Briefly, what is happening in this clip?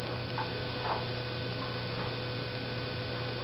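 Steady low electrical hum, with a few faint, short scratches of a pencil sketching on paper.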